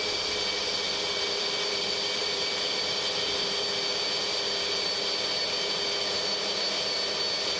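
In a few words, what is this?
motor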